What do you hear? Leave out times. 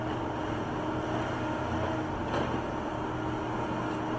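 John Deere backhoe's diesel engine running steadily while it digs and lifts a bucket of soil.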